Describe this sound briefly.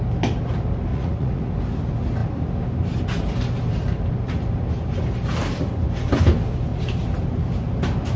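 A fishing reel's box being opened and handled: scattered knocks and rustles of the lid and packaging.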